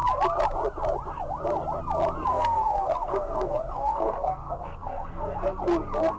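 Police car siren sounding close and loud: a slow rising-and-falling wail with a fast yelp running over it, over the low hum of a vehicle engine.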